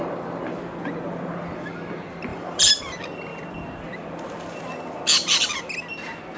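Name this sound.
lorikeet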